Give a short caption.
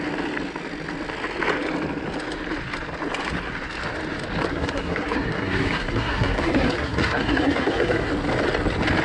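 Rockrider mountain bike rolling over rocky dirt singletrack: steady tyre noise with frequent knocks and rattles as it goes over stones and bumps, and wind on the microphone.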